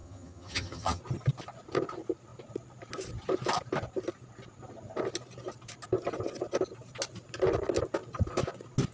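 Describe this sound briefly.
Scattered clicks, taps and knocks of hands and a small knife working on a plastic speaker housing and its wiring.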